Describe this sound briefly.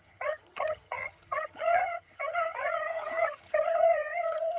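Beagles baying on a rabbit's scent line.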